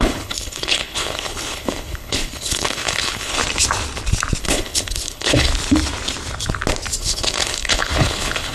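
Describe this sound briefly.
BSN Plain Jane gym chalk blocks and powder crushed and squeezed by hand in a bowl: a continuous crunching and crumbling with many sharp, irregular snaps as pieces break, and now and then a low thud.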